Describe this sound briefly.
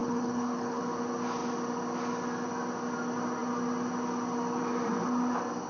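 Haas VF4 CNC mill cutting 304 stainless steel under flood coolant.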